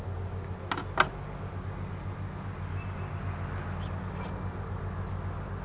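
Two sharp taps about a second in, the second louder, from a bird perched right above the camera, over a steady low hum. A few faint short bird chirps follow.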